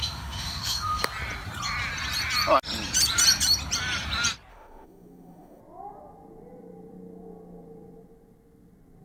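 Birds calling and chirping outdoors, including crow-like caws, over a low wind rumble; the sound cuts off abruptly about four and a half seconds in, leaving a faint steady hum with a few soft rising tones.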